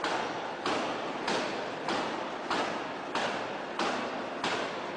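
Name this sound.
forging hammer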